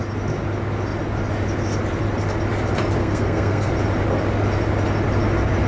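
Steady low hum over a rushing background noise, slowly growing a little louder, with a faint tap about two and a half seconds in.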